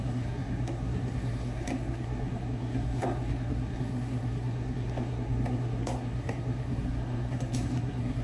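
Needle-nose pliers and metal footpeg hardware clicking as a pivot pin is worked into a motorcycle footpeg mount: a few sharp clicks, the two loudest about three and six seconds in. A steady low hum runs underneath.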